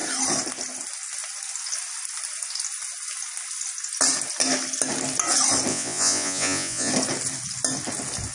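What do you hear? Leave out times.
Hot oil sizzling in a kadai as dried red chillies, garlic, ginger and coriander seeds fry, with a metal spoon stirring and scraping against the pan.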